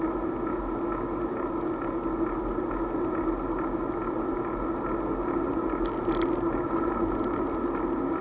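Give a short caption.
Steady rumble and wind noise of a moving two-wheeler heard through a camera mounted on it.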